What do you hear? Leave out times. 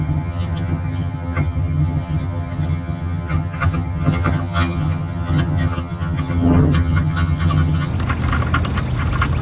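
Hand wrench working a bolt under a tipped-up lawn mower deck.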